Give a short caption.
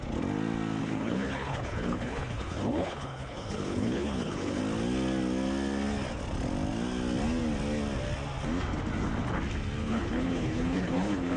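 KTM enduro motorcycle engine revving up and down over and over, the throttle worked hard as the bike climbs over loose rock.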